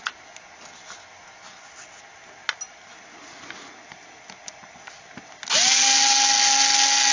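Cordless drill with a screwdriver bit backing out carburetor cover screws, its motor whining steadily. It winds down at the very start, a few light clicks follow, then about five seconds in it runs again for nearly three seconds before winding down.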